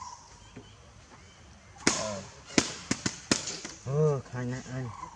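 Five sharp cracks over about a second and a half, from about one and a half seconds in, followed by a low voice talking briefly.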